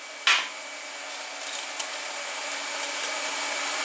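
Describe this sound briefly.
A few sharp metal knocks as aluminum blocks are set on the part.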